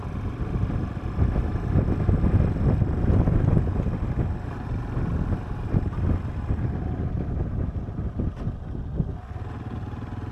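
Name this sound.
motorcycle engine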